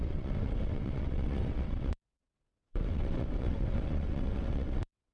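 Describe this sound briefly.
Yamaha R15 V3's single-cylinder engine running at highway speed in sixth gear under heavy wind rush on the microphone.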